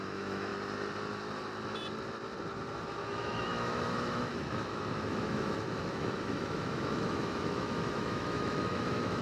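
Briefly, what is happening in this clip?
Honda CB300R's 286 cc single-cylinder engine accelerating hard through the gears.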